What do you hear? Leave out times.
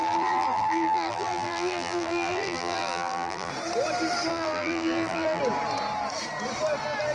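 Engines of two drift cars revving hard through a tandem drift, with a commentator's voice talking over them and crowd noise.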